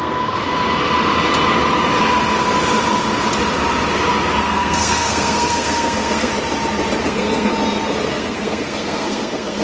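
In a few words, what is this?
freight train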